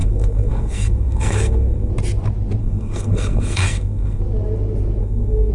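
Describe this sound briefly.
Soft rustling and brushing as a hand strokes and handles a cat on a disposable absorbent pad, with a few louder rustles.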